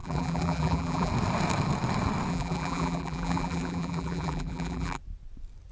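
Kinetic sand scraping and crunching against a metal tube moved across it: a steady, gritty rustle for about five seconds that cuts off suddenly near the end.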